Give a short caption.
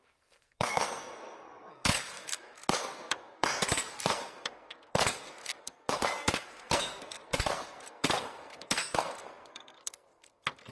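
Rapid gunfire from lever-action rifles and pistols: many shots in quick strings with short lulls between, the steel plate targets ringing when hit.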